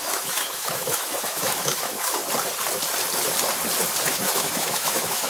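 A horse wading through a shallow stream while pulling a cart: hooves and cart wheels splash through the water in a dense, uneven run of splashes.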